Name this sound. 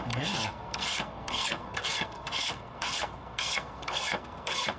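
file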